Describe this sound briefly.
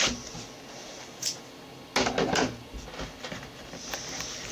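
Cardboard trading-card boxes being handled and set down on a table: a few separate knocks.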